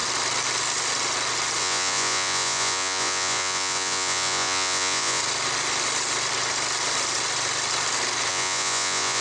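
A steady, unchanging hiss with a low hum beneath it.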